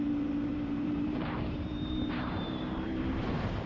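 Motorcycle engine running steadily under way, with wind noise rushing over the microphone. A little past three seconds the steady engine note falls away briefly.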